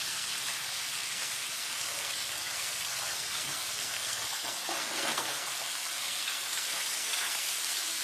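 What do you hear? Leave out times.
Chicken pieces deep-frying in a vat of hot oil, a steady sizzling hiss with a few sharp crackles and clicks.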